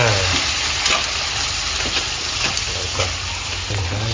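Shrimp frying in a nonstick pan, sizzling steadily as a spatula stirs them, with a few short clicks and scrapes of the spatula on the pan.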